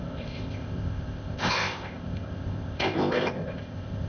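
Table knife and fork cutting through a breaded pork cutlet on a plate: two short scraping, crunching strokes, then a sharp click of cutlery near the end.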